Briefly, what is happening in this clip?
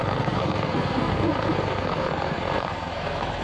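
Small single-cylinder 125 cc minibike engine, Honda Monkey type, running as the bike rides slowly.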